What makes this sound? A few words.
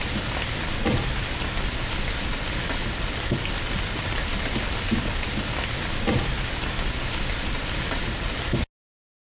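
rain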